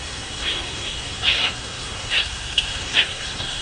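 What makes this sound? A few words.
woodpecker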